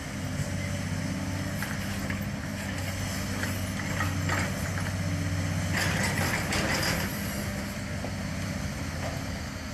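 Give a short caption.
A Bombardier Flexity 2 tram approaching slowly along the tramway and drawing alongside, over a steady low drone of engines.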